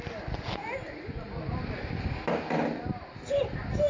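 Indistinct voices over a low rumble, with a sharp knock about two and a half seconds in. Near the end a small child's long, high-pitched cry begins.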